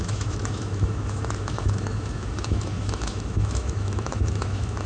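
Scattered light clicks and taps of kitchen utensils being handled, over a steady low hum.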